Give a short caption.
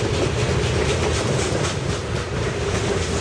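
Freight train tank cars and covered hopper cars rolling past at speed: a steady rumble of steel wheels on rail with a continuous run of clicks from the wheels.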